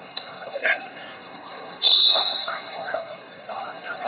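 A referee's whistle: one sudden blast about two seconds in, the loudest sound here, fading out over about a second. It signals the start of the period of wrestling, over voices in a large hall.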